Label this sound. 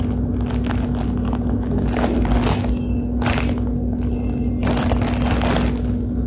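plastic film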